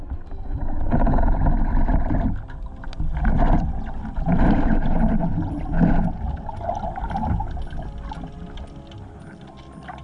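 Muffled underwater rushing and gurgling of water against a camera housing as a diver moves, coming in surges and dying down near the end.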